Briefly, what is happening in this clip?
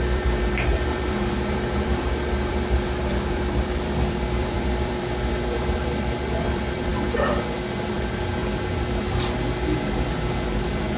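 Steady mechanical hum of a running room appliance, with a few faint short clicks scattered through it.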